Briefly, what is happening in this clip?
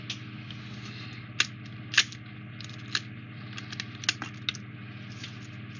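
Small parts of a CubicFun 3D puzzle being pushed out of their foam-board sheets and set down on the desk: scattered sharp clicks and snaps.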